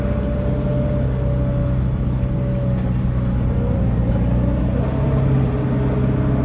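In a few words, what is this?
skid-steer loader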